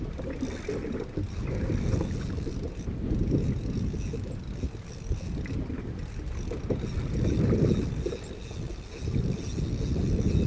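Wind buffeting the microphone on an open boat at sea: a loud, low, gusty rumble that swells and fades every few seconds, with no engine running.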